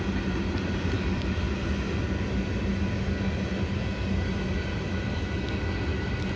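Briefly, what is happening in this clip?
Freight train passing.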